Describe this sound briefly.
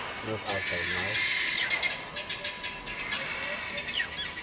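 Wild birds singing and chirping all through, with many short high calls overlapping.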